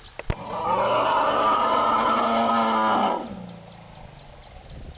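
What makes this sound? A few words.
elephant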